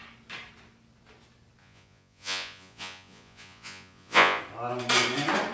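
Wooden frame pieces of a 1x3 brew stand being handled and bolted together: a few light taps and a short scrape, then a sharp wooden knock about four and a half seconds in, followed by more rubbing and clatter.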